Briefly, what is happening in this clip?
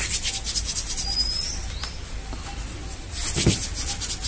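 Hands rubbing and rolling a lump of soft homemade talc-and-flour clay between the palms, giving faint crackly rubbing sounds in three stretches.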